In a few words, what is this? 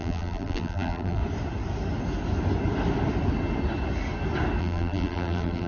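freight train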